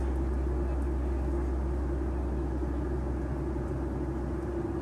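Cabin noise of a Boeing 737-800 in flight, heard from a window seat beside the wing: a steady, deep drone of its CFM56-7B turbofan engines and the rush of air, easing slightly near the end.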